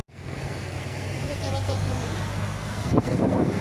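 Street ambience with a steady low engine hum from traffic and faint voices. The audio cuts out for an instant at an edit just after the start, and a short burst of wind or handling noise hits the microphone near the end.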